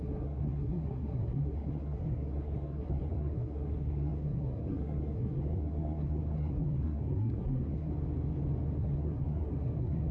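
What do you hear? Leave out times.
A car driving through city streets: a steady low rumble of engine and road noise.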